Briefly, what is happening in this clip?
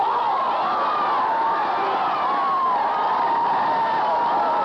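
Football crowd cheering and yelling, many voices at once, as the referee signals a score with both arms raised.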